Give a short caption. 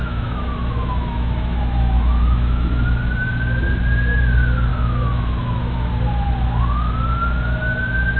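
Emergency vehicle siren wailing.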